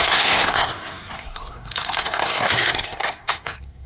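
Paper rustling as stamp album pages and a thin translucent interleaving sheet are turned by hand. A louder rustle comes in the first second, followed by a few quieter crackles.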